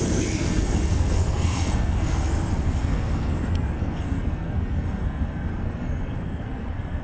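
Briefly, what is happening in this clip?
Norfolk Southern freight cars rolling past, steel wheels running over the rails.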